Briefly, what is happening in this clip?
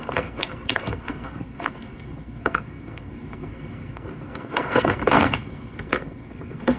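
Stiff clear plastic toy packaging being handled and worked open: irregular clicks, taps and crackles of plastic.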